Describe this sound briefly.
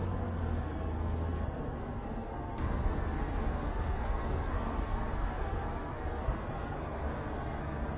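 Audi A1 Sportback petrol engine.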